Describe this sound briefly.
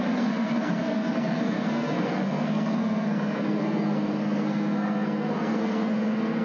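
Traxxas TRX-4 RC crawler's electric motor and geared drivetrain whining steadily as it crawls.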